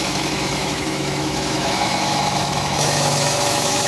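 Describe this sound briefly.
A 4x36-inch belt sander with a Trizact A100 belt runs steadily while the long steel blade of a tuna knife is ground along it to clean up the scratches left by the coarser belt.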